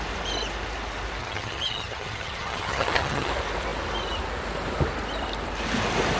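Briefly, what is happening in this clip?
Small waves lapping on calm shallow water, mixed with wind, swelling louder a few times.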